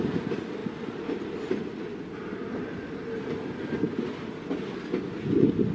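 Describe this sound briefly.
Freight train's container wagons rolling past, their wheels clattering steadily over the rails, with a few brief faint wheel squeals.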